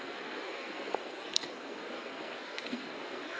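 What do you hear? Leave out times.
Creek water flowing steadily over shallows.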